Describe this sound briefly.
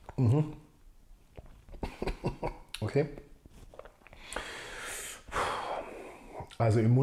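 A man coughing and clearing his throat in short bursts.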